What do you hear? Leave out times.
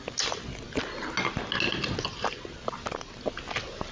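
Close-up eating sounds: chewing and biting.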